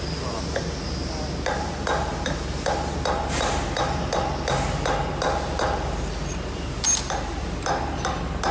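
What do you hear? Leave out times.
Runs of sharp metal-on-metal taps and knocks on the steel plates of an injection mould being disassembled, some ringing briefly. A steady low hum lies beneath.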